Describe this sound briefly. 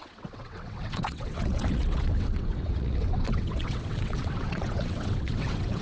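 A canoe being paddled across choppy, wind-blown water: paddle strokes splashing, occasional sharp knocks of the paddle against the hull, and wind rumbling on the microphone.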